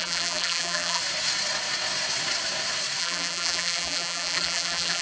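Large vertical band sawmill running steadily as a palm log is fed toward the blade: a continuous hissing machine noise without pauses or separate knocks.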